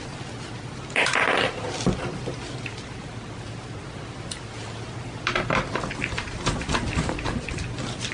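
Small screws being handled and driven with a mini Phillips screwdriver into the plastic bottom cover of a Dell Latitude E6440 laptop. A quick cluster of sharp clicks and clatter comes about a second in, then a run of light clicks and ticks from about five and a half seconds in.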